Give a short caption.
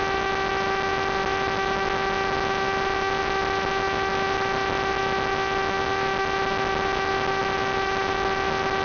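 Steady electrical buzz at one unchanging pitch with overtones, over a constant hiss. This is noise on the audio channel of the analog FPV video link, as recorded by the ground-station DVR.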